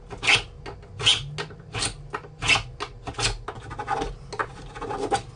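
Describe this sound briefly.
Hand tool scraping and cutting wood in the groove of a wooden plane body: many short scraping strokes and sharp clicks.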